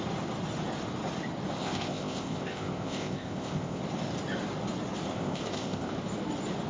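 Train of empty flat wagons rolling past on the far tracks: a steady rumble of steel wheels on the rails.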